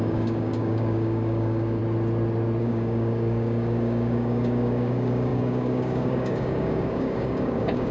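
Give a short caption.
Hyundai Veloster N 2.0-litre turbocharged four-cylinder, swapped into a Hyundai Excel, running hard on track, heard inside the cabin.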